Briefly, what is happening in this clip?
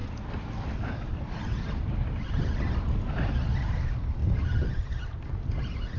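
Wind buffeting the microphone, with choppy water lapping against the kayak hull.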